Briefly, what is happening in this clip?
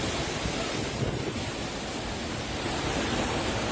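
Torrent of muddy floodwater pouring down a steep hillside after heavy rain, a steady loud rushing of water.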